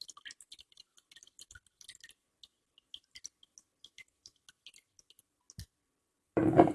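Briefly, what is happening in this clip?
Red wine vinegar trickling from a bottle into a plastic measuring cup: a faint, irregular patter of small drips and splashes.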